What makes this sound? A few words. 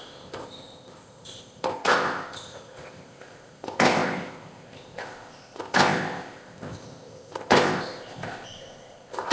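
squash ball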